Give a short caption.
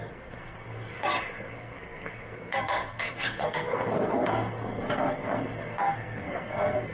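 A metal spoon clanking and scraping against the inside of a metal pressure cooker as the contents are stirred: irregular clinks, some sharp and loud, with scrapes and short pauses between.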